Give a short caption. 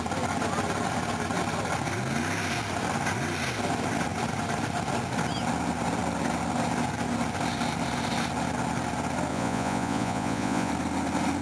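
Drag-race doorslammer engines running loudly at the starting line.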